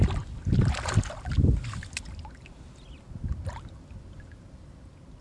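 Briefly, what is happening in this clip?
Hands splashing and sloshing in shallow muddy water while groping for fish.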